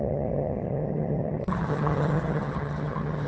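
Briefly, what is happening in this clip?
Road traffic noise and wind on a bicycle camera's microphone while riding among cars and vans.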